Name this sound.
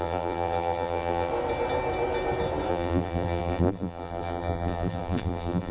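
train horn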